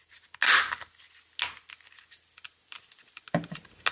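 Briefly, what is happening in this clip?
Plastic casing of a Logitech Harmony Smart Control remote being pressed back together by hand.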